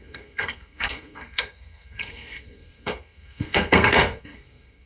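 Small metal valvetrain parts of a Kohler CH18 V-twin's cylinder head clinking and rattling as they are handled, a scatter of short clicks with a brief metallic ring, the loudest clinks about three and a half seconds in.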